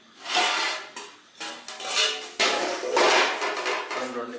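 Stainless-steel pot lid and plates clattering and scraping against each other, ringing, as the lid is lifted off a large steel pot and set down; about three clatters.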